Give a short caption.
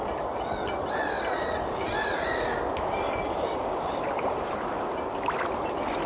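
Waterbirds calling from the water among mute swans, ducks and gulls.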